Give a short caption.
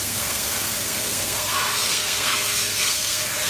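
Milltronics RH-20 CNC vertical mill running.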